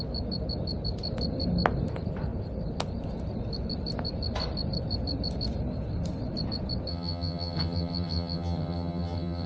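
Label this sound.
insect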